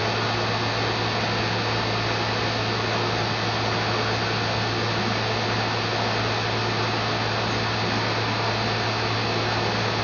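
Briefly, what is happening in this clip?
A steady hiss with a low hum under it; no distinct sound stands out.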